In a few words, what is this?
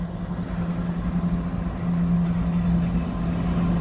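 freight train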